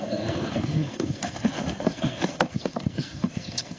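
A cardboard box being picked up and handled, with many quick irregular knocks, clicks and scrapes. From about one and a half seconds in come several short, high chirps that fall in pitch.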